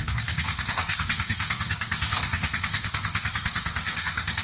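A diesel engine running steadily with a rapid, even beat.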